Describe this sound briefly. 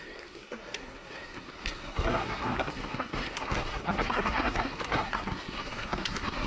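Mountain bike rolling down a dirt trail.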